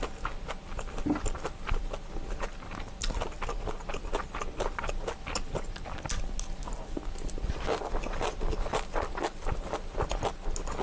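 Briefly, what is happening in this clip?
Close-miked chewing of mouthfuls of herring-roe bibimbap and kimchi: wet crunching and a dense, irregular run of small clicks and smacks.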